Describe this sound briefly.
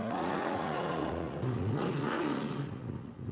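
1969 Dodge Charger R/T's 440 big-block V8 revving and pulling away, its pitch rising and falling. After a break comes a stretch of rapid uneven pulses.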